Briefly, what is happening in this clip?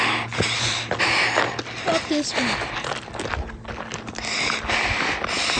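Footsteps on a dirt mountain trail, a string of irregular scuffs and crunches, with faint voices and a steady low hum underneath.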